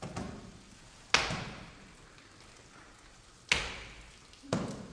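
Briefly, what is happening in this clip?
A deep pile of dry autumn leaves crackling and rustling as people move and drop into it. There are about half a dozen sudden crunching rustles.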